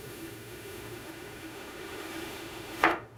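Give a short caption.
Knife slicing down through a block of kinetic sand: a steady, grainy rasp.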